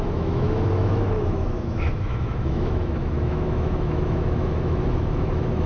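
Dump truck's diesel engine running as the truck drives off, heard inside the cab: a steady low rumble under a whine that wavers slightly in pitch. A short, sharp higher sound comes about one and a half seconds in.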